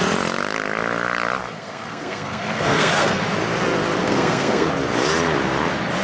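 Motocross dirt bike engines revving, their pitch rising and falling with the throttle as the bikes ride past.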